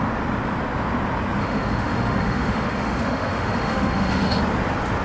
Crossing the road at Broadway and i believe Penn